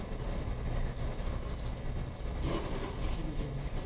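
Low, steady rumbling handling noise from a handheld wireless microphone being passed over and gripped.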